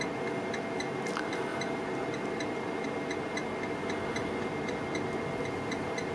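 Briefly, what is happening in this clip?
Amplifier dyno bench running a 40 Hz power test into a 4-ohm load: a steady low hum.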